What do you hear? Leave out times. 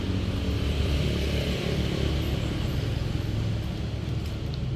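Steady low outdoor rumble with a hiss above it, swelling and fading several times.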